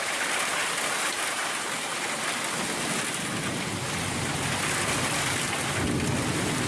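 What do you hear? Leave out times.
Thunderstorm: heavy rain pouring steadily.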